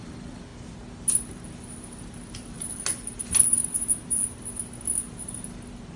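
A small bell on a dangling cat toy jingling as a kitten bats at it: a sharp tap about half a second in, then high, thin, flickering jingles and a few more taps that die away near the end, over a low steady hum.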